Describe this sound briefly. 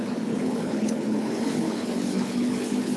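A steady, engine-like mechanical hum that wavers slightly in pitch, with a few faint clicks.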